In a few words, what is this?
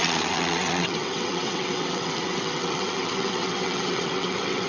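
engine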